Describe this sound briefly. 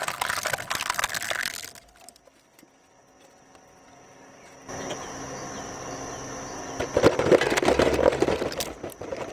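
Twin-shaft shredder's cutters crunching and cracking hard plastic toys.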